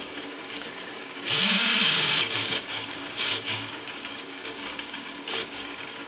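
A toy robot arm's small DC gear motors whirring through their plastic gearboxes in two short bursts, about one and a half seconds in and again near the end, each rising then falling in pitch as the motor speeds up and slows. The arm is being driven through an H-bridge by a PID controller, homing toward the set point from the potentiometer.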